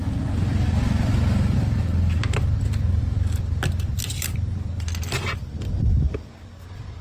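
Scattered small metallic clicks and taps of steel tweezers and a stripped phone frame being handled, over a steady low rumble; a soft thump near the end as the frame is lifted, after which the rumble falls away.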